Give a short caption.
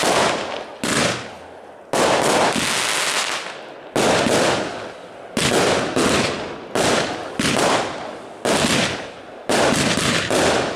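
Aerial firework shells bursting in quick succession during a fireworks display.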